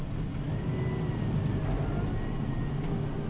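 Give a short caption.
Kubota 7060 tractor's diesel engine running steadily under load while driving a rear-mounted snowblower, its pitch dropping and rising several times.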